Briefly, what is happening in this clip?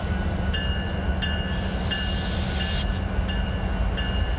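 CN diesel freight locomotives rumbling past at close range, with a heavy low engine drone throughout.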